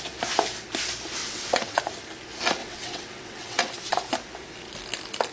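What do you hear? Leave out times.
A plastic paint bottle and a small tool handled against a canvas: irregular light clicks and taps, with short scraping or sputtering bursts in two clusters.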